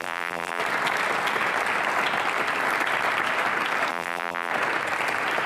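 Members of parliament applauding: many people clapping together in a large chamber, steady and dense.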